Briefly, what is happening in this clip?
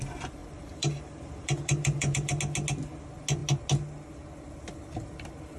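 Cookware being handled: scattered knocks and clinks of a pan, lid and utensils.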